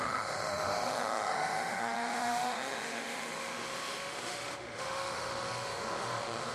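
Off-road motorcycle engines running on a sand race course, one revving up and rising in pitch a few seconds in. The sound breaks off near the middle, then a steadier engine note carries on.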